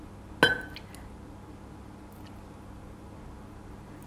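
A single light clink of a metal tablespoon against a ceramic jug about half a second in, with a short ring, and a fainter tick just after; otherwise near-silent room tone.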